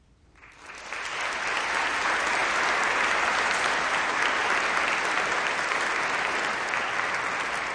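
Concert audience applauding: the clapping swells up within the first second, holds steady for about eight seconds, then dies away quickly near the end.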